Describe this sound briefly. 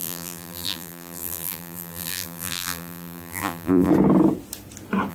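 Sticky slime being worked by hand and squeezed out of a thin plastic cup.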